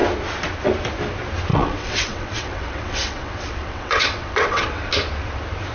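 Hand screwdriver driving screws into a flat-pack desk panel: scattered light clicks and knocks, with one heavier thump about two seconds in.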